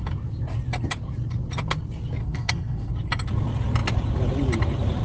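Scattered sharp metal clinks and taps of hand tools and parts against a truck gearbox's bellhousing as it is worked loose, over a steady low rumble of a running vehicle engine.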